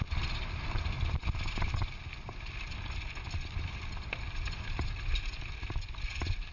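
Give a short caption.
Wind buffeting the microphone with the rattle and knocking of a downhill mountain bike running fast over a gravel road and rough trail.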